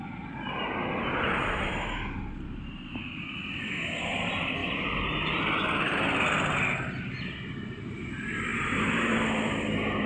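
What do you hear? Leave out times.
Road traffic: vehicles passing one after another, giving three swells of tyre and engine noise that rise and fade, over a steady low rumble.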